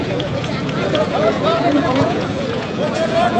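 Several spectators talking and calling out at once, their voices overlapping in a steady outdoor chatter.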